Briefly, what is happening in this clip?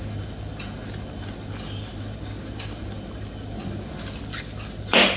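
Mostly very quiet, with faint light ticks of ground turmeric being shaken from a plastic spice shaker over a steel bowl of fish.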